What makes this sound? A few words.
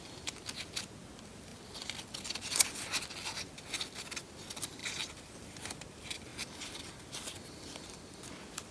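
paper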